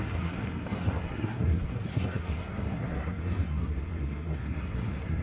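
Steady low engine drone of vehicles in street traffic.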